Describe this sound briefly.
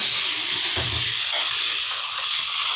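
Small electric model locomotive running slowly on the layout's track, pushing cars into a siding: a faint steady whirring hiss that slowly fades, with a few light clicks.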